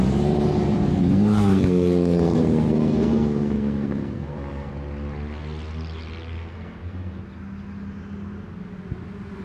Scarborough UK - Scarborough Road Races 2017 ...
Cock o' the North Road Races ... Oliver's Mount ... ultra lightweight / lightweight motorbike qualifying ...